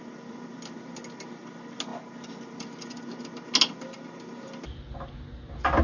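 Hex key working the bolts of aluminium soft jaws on a steel machining vise: scattered light metallic clicks, then a louder metal clatter near the end.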